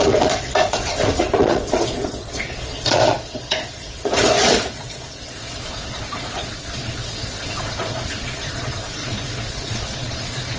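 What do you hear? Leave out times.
Dishes being washed by hand at a sink.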